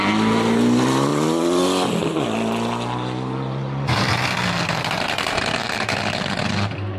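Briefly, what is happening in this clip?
Small front-wheel-drive rally hatchbacks, a Renault Clio among them, accelerating hard up a hill-climb course, the engine note climbing through each gear and dropping back at every upshift. The sound comes in several separate passes that begin and end abruptly.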